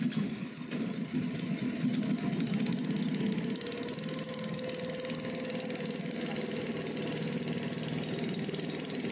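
Motor boat's engine starting up suddenly and running steadily, its note rising a little about three and a half seconds in and then holding.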